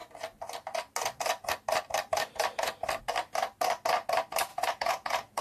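Small plastic hose reel of a toy fire boat being turned, giving a rapid run of light clicks, about six a second, that stops near the end.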